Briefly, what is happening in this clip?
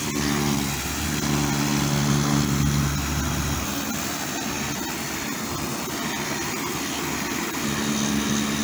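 Kärcher high-pressure washer running, its high-pressure jet hissing steadily as it strips built-up dirt off a concrete wall. The machine's motor hum rises to a clear pitched drone in three stretches.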